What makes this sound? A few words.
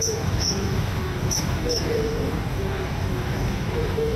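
kingfisher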